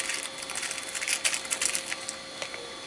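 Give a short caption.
Hands handling a small plastic bag of screws and small plastic kit parts: soft crinkling and light clicks, in two spells of rustling and a few separate clicks, over a steady electrical hum.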